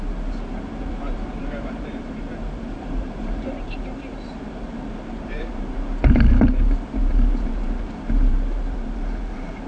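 Go-kart engines droning around an indoor track, heard muffled through viewing-gallery glass, with a steady low hum. A sudden loud knock comes a little past six seconds in, followed by two shorter swells of noise.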